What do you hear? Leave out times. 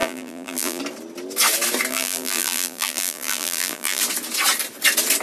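Blue painter's tape being peeled off a vinyl plank floor and crumpled into a wad by hand: an irregular run of crackles and rustles.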